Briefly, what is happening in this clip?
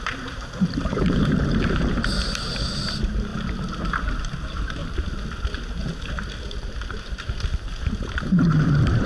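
Scuba diver breathing through a regulator underwater.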